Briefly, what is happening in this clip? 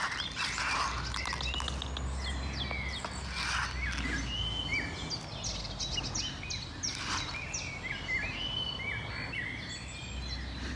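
Many small birds chirping and twittering over a steady outdoor noise haze.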